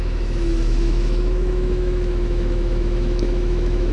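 Diesel engines of wheeled excavators running steadily under load, with a steady hydraulic whine that comes in about half a second in and holds.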